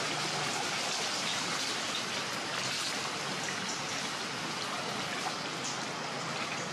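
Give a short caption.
Steady rushing background noise, with a few faint clicks and short rustles scattered through it.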